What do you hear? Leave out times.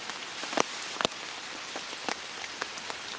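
Steady rain falling, with frequent sharp, irregular taps of raindrops landing close by.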